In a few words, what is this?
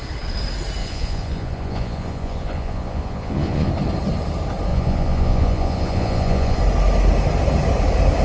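coal train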